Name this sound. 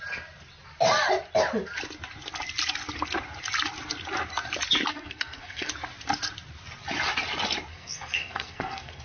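water splashing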